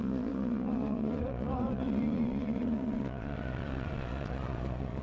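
Dirt bike engine running with a steady, held note that wavers a little, then drops away about three and a half seconds in.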